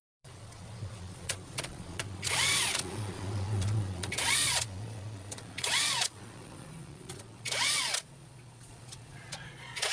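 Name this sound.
impact driver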